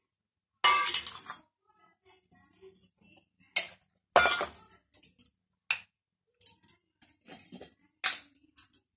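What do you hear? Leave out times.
Stainless steel kitchenware clinking and knocking: a steel plate and a steel mixer-grinder jar are handled as chopped ginger is tipped into the jar. Several sharp, irregularly spaced clinks.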